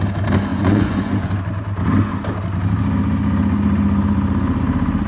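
The Ducati 748SP's 90-degree V-twin engine running at steady revs, with two short clattering knocks about half a second and a second in; the engine note holds steady from about three seconds in.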